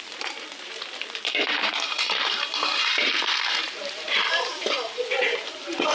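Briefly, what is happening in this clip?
Matumbo (tripe) and onions sizzling in a pan while a metal spatula stirs and scrapes them around in irregular strokes.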